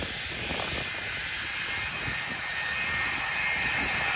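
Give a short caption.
Boeing 727's three Pratt & Whitney JT8D turbofan engines at taxi power as the jet taxis: a steady high whine over a low rumble.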